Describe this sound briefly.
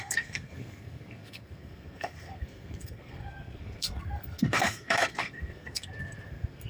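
Kitchen utensils and dishes clinking and clattering in a few short spells, with quiet gaps between.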